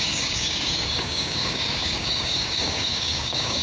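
Steady, high-pitched insect chirping, with faint rustling of hands handling wires and one short click about three and a half seconds in.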